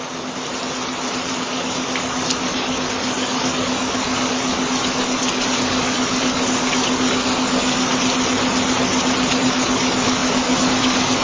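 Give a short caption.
Steady rain-sound track, an even hiss of falling rain, with a steady low hum-like tone held underneath as the embedded frequency tone.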